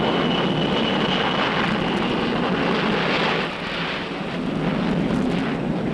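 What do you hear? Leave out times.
Four Pratt & Whitney turbojets of the Boeing 367-80 (Dash 80) prototype at takeoff power during the takeoff roll.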